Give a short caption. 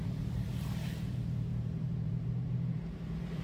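Toyota car's engine and road noise heard from inside the cabin while driving, a steady low drone that steps in pitch a few times.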